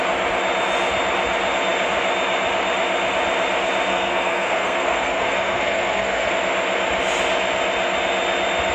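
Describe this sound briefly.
A steady mechanical drone with a constant hum, an engine or machine running close to the microphone, unchanging in level.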